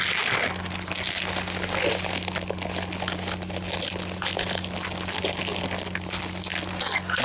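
Plastic bag of dry silkworm-pupa groundbait crinkling and rustling in the hands as the powder is poured from it into a bait bucket, with a flurry of small crackles, loudest in the first second.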